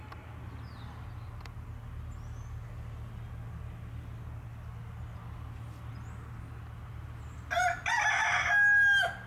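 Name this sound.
rooster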